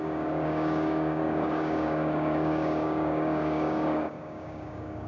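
Small motorboat's engine running fast at a steady pitch, with water rushing past the hull. About four seconds in the engine note drops away suddenly, leaving a lower hum.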